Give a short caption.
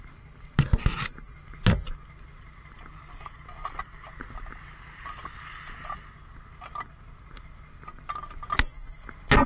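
Tow truck engine running steadily with a thin high whine, while metal gear clanks and knocks in a string of sharp hits, a few of them loud.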